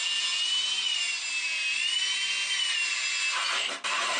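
Milwaukee M18 cordless drill spinning a 4-1/4 inch hole saw against a wood-panelled wall: a high motor whine that wavers slightly in pitch under load. About three and a half seconds in, the saw bites and cuts in rough, stuttering grinding bursts.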